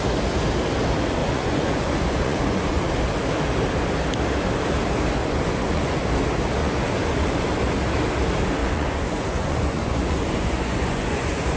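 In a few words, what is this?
river rapids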